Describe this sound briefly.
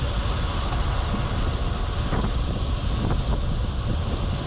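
Steady wind rush and buffeting on the microphone of a camera riding along on a moving road bike, a constant low rumble with no break.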